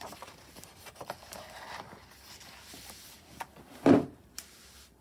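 A paper page of a picture book being turned, with soft rustling. A single sharp thump comes about four seconds in, followed by a light click.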